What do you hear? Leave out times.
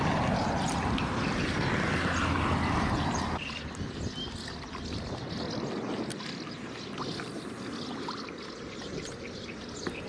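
Water splashing and gurgling along the hull of an inflatable boat being rowed along a river.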